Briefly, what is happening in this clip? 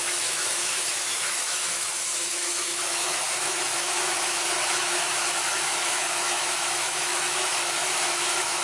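Washer assembly machine running, its vibratory bowl feeders humming while the metal washers in them rattle and hiss in a steady dense clatter.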